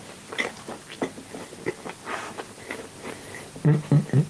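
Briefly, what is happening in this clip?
Close-miked eating: biting and chewing food, with many small wet mouth clicks.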